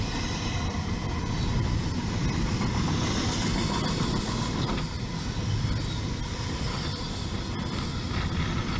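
Double-stack intermodal container well cars of a freight train rolling past close by: a steady rumble of steel wheels on rail, with a sharp click about a third of half a second in.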